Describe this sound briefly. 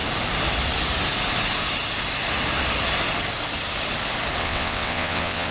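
Two LMS Stanier Black 5 4-6-0 steam locomotives hissing loudly and steadily: steam from the safety valves and from the open cylinder drain cocks as they start away.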